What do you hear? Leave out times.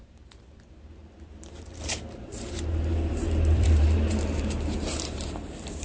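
Record sleeves rustling and crinkling as a vinyl LP is slid out and handled, with scattered light clicks.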